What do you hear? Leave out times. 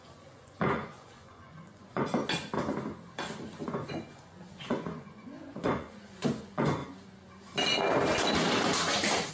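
A gull's beak pecking and knocking against a china plate, making scattered sharp clinks of crockery.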